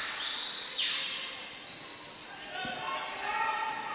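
Basketball gym ambience: the murmur of the crowd, a steady high-pitched tone that cuts off about a second in, and a basketball bouncing on the hardwood floor near the end as a player dribbles up the court.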